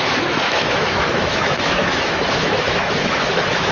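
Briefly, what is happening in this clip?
Steady rush of a fast-flowing river over stones.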